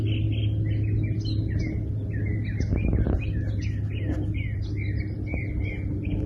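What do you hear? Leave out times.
Small songbirds chirping and twittering, a busy stream of short high notes that keeps going throughout.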